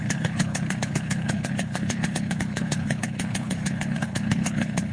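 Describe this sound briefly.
Yamaha RX115's two-stroke single-cylinder engine idling steadily, smoking from the exhaust.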